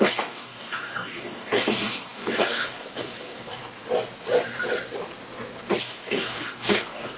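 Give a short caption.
Folded paper towel with Windex rubbed back and forth over a dry-erase painted wooden panel: a run of irregular wiping strokes, some of them squeaking briefly.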